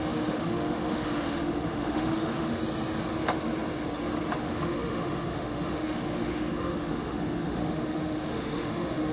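Diesel engine of a JCB 3DX backhoe loader running steadily under load as it works the backhoe arm. There is a single sharp knock about three seconds in.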